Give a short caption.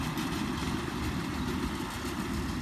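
Diesel engine of a Kaset Pattana rice combine harvester, a Hino 195 turbo, running steadily under load while it harvests. It gets steadily louder as the machine comes closer.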